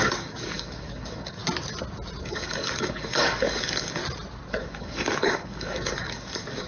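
Box cutter blade slicing through packing tape along a cardboard box, with scraping, tearing and crinkling of tape and cardboard. A sharp click about three seconds in.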